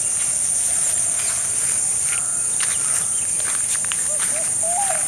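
Steady high-pitched chorus of insects, cricket-like, trilling without a break, with scattered faint clicks and a few short chirps from birds in the background.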